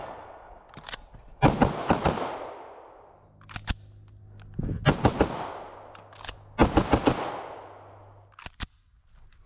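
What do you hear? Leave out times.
Pistol fire from a 9mm CZ Shadow 2 Compact with a ported barrel.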